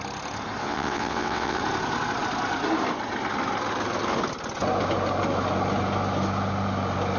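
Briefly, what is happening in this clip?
Diesel engine of a Tata Hitachi EX70 mini excavator running steadily at idle.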